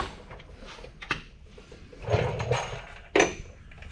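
Workshop handling noise: a few short sharp clicks, one near the start, one about a second in and a stronger one past three seconds in, with a brief low shuffle around two seconds in.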